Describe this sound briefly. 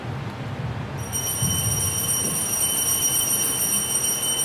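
Shaken altar bells.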